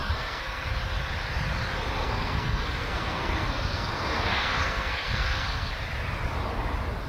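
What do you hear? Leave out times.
Twin Rolls-Royce BR710 turbofan engines of a Bombardier Global 6000 business jet running at low thrust as it lines up on the runway. A steady jet rush over a deep rumble, with a faint steady whine.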